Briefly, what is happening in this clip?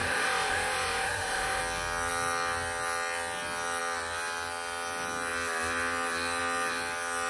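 Wahl Bravura Lithium cordless pet clipper running steadily as it shaves matted, pelted fur from a long-haired cat's belly.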